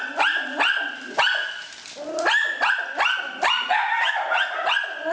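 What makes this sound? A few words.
dog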